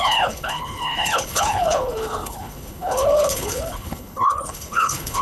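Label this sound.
puppy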